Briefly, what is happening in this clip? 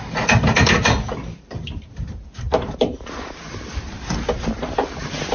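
Clicks and light knocks of hands working a central heating circulator pump loose from its brass pipe unions, the pump body shifting against the fittings as the union nut is turned.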